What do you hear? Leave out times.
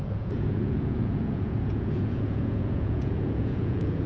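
Loud, steady drone of a jet airliner cabin in flight: a deep engine hum under a constant rush of air noise.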